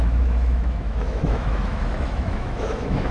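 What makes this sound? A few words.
running noise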